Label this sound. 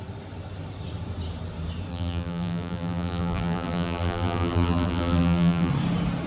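vehicle engine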